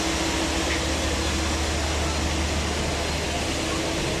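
A passenger river launch's engine running steadily: a deep continuous hum with a fainter steady higher tone above it and an even rushing noise.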